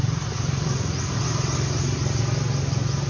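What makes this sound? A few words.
engine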